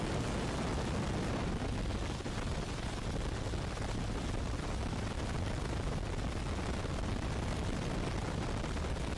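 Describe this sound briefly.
Open-cockpit biplane in flight: the engine and propeller running steadily under loud wind rushing over the microphone in the slipstream.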